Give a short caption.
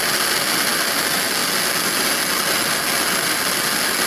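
Small hand-held propane torch burning with a steady, even hiss, its flame held on a copper cable lug to heat it for soldering.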